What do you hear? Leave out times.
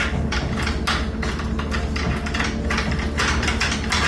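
Rapid, irregular light clicking and rattling of a metal caster wheel being screwed by hand into the leg of a steel-frame rolling cart, its swivel and wheel clattering as it turns.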